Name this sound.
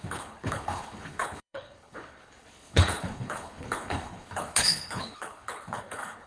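table tennis ball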